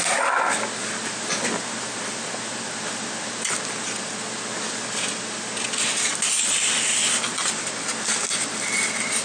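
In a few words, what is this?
chewing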